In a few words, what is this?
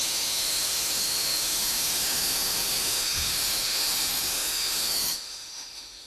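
tile cutter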